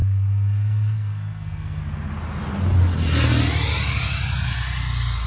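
Ram 2500 pickup truck engine revving up hard about two and a half seconds in as the truck accelerates past. A loud rush of noise with a falling whine follows as it pulls away.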